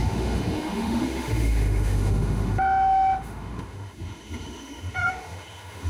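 Supercapacitor tram arriving over a low rumble, then its horn sounds twice: a toot of about half a second some two and a half seconds in, and a shorter one about two seconds later.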